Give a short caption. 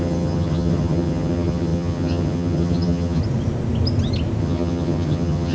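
Small birds chirping in short, scattered calls over a steady low background rumble.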